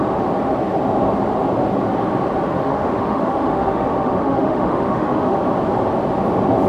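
Steady road and engine noise inside the cabin of a Nissan Dayz Highway Star kei car cruising at expressway speed: an even rumble of tyres and engine with no change in pitch.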